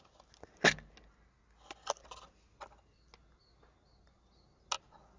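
Small clicks and rattles of metal drill bits being sorted in a plastic drill-bit case: a handful of sharp separate ticks, the loudest about half a second in.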